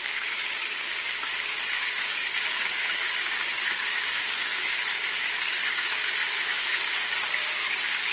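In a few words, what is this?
frying food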